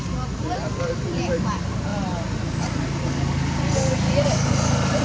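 Baby macaque squealing in short high-pitched bursts right at the start as an adult drags it by the tail, followed by scattered calls and voices over a steady low traffic hum.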